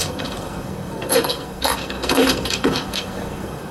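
Small metal parts clinking as shims and spacers are handled and slid onto a bolt: a scattering of light clicks spread through the moment.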